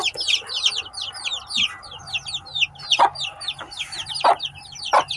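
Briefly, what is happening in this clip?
A brood of ISA Brown and white layer chicks peeping constantly, many short high falling cheeps overlapping. An adult Golden Polish chicken gives short clucks now and then, and there are a few low thumps.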